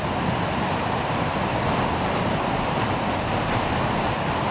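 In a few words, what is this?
river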